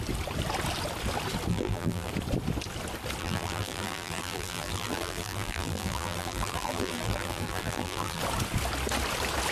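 Sea water washing and splashing among concrete breakwater cubes, with scattered short sharp slaps and knocks.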